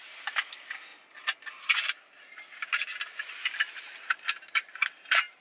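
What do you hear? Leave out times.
Metal handling of a folding stainless-steel camping gas stove: repeated clicks, rattles and scrapes as its legs and panels are unfolded and set on a wooden tabletop.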